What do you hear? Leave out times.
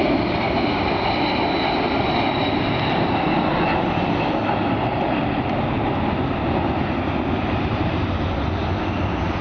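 Boeing 747 jet engines at takeoff power.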